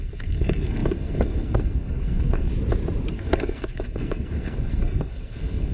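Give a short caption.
Mountain bike rolling fast down a dirt singletrack, with wind rumbling on the microphone, tyre noise and many short clicks and rattles from the bike over the bumps.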